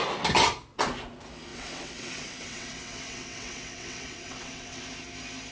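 Neck joints cracking during a chiropractic cervical adjustment: a loud run of pops lasting under a second, then one sharp crack just after. A faint steady hum follows.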